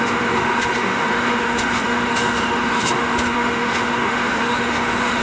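Steady low room hum with a few faint, light clicks as a thin wooden stick picks at paste-like residue inside an aluminium carburetor float bowl.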